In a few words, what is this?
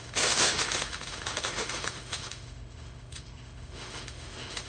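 snack bag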